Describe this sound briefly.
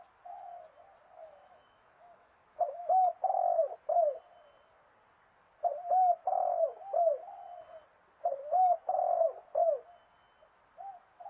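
Zebra dove singing.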